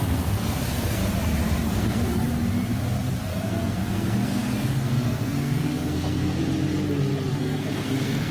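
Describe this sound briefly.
Several small banger racing cars' engines running and revving at once, their notes rising and falling as the pack laps a flooded track, with a hiss of tyres throwing up spray from standing water.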